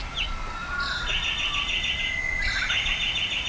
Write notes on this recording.
BIRDS - sound installation by Ludomir Franczak during Survival 2011